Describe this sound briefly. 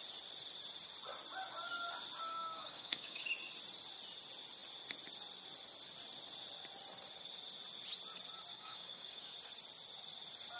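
Steady, high-pitched chorus of insects with a rapid pulsing, and a few faint, short bird calls here and there.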